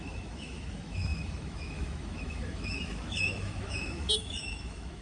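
Wet street ambience: a steady low traffic rumble, with a short high chirp repeating about twice a second and one sharp knock near the end.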